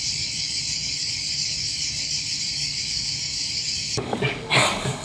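Steady chorus of cicadas, a dense high buzz that cuts off suddenly about four and a half seconds in. A few short knocks and noises from a room follow.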